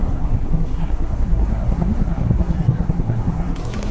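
Low engine rumble with an even pulse of about five beats a second, running steadily.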